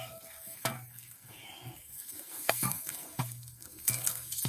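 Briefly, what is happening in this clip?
Footsteps crunching through dry grass and brush, with twigs and branches crackling and scraping in an irregular run of sharp clicks.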